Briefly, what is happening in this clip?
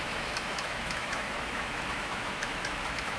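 HO scale model freight train rolling along the track: a steady rushing noise with many small scattered clicks of the wheels on the rails.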